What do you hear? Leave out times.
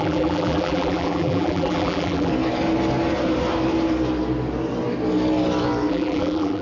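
NASCAR Cup stock cars' V8 engines running as the field circles the track, a steady engine drone that shifts slightly in pitch as cars pass.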